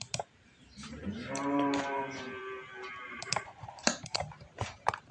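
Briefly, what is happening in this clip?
Scattered computer clicks.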